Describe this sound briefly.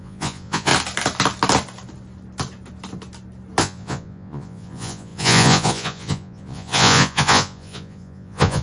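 Cardboard and plastic packaging being handled: irregular spells of rustling and crinkling with sharp clicks and knocks.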